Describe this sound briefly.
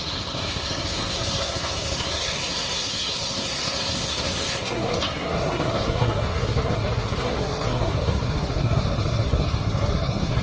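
Home-built table circular saw running steadily, its blade ripping lengthwise through teak and mahogany logs. The high cutting hiss drops out and comes back several times as the logs are fed through, over a constant low drone.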